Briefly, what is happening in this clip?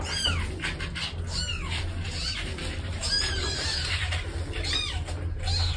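Newborn kittens mewing while the mother cat licks them.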